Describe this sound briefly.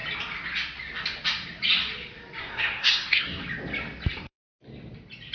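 Budgerigars chattering in a string of short, sharp chirps.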